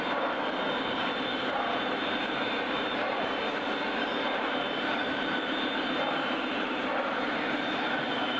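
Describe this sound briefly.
Lionel model train running on the layout track: a steady rolling rumble of metal wheels on rail mixed with electric motor hum, holding at an even level.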